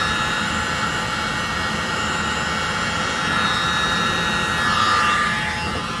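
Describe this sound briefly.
Small handheld electric blower running steadily with a buzzing hum, blowing across wet poured paint.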